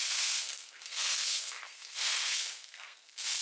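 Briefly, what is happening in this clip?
Straw broom sweeping dry leaves across a concrete yard.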